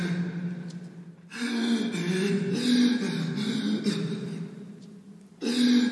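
Low, eerie horror-trailer score: a steady drone with slowly wavering tones above it. It drops away briefly about one and a half seconds in and again near the end, then comes back.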